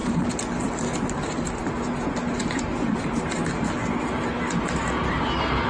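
Guinea pigs chewing fresh lettuce leaves: faint, irregular crisp crunching clicks.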